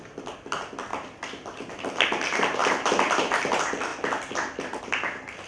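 Audience clapping: scattered claps that swell into full applause about one and a half seconds in, then die away near the end.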